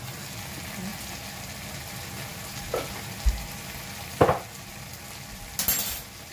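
Seasoned spice mix of garlic, shallots, chilli, tomato and galangal sizzling steadily in hot oil in a pan while it is stirred. A utensil knocks against the pan a few times, loudest about halfway through, and scrapes once about two seconds later.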